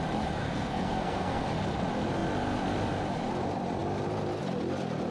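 Modified single-cylinder Honda-clone go-kart engine, a big-valve, big-cam Tillotson 225, running under load at speed, with wind rushing over the microphone. The engine note wavers, eases about four and a half seconds in, then climbs again near the end.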